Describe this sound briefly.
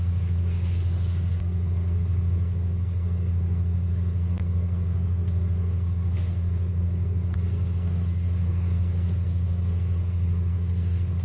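A steady low hum that does not change, with faint sizzling from a pot of chicken in sauce simmering on medium heat.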